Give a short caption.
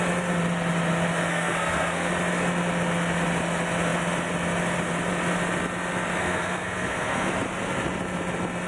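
Honda CBR900RR Fireblade's inline-four engine heard from the rider's seat over heavy wind rush.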